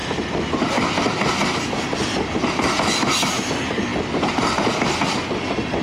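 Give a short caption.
Freight train of open-top coal cars rolling past close by.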